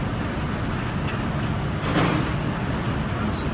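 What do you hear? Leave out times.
Steady low rumble of background noise.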